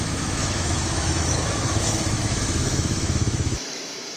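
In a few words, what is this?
parakeet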